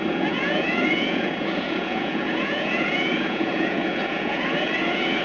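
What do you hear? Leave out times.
Diesel-electric freight locomotive (CFR 060-DA / LDE2100, Sulzer engine) approaching from a distance, its engine a steady drone that grows gradually louder.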